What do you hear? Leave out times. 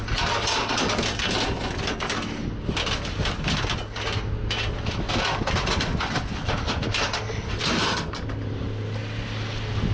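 Pickup truck engine idling steadily.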